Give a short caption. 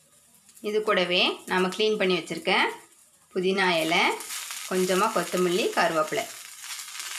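Metal spatula stirring and scraping in an aluminium kadai.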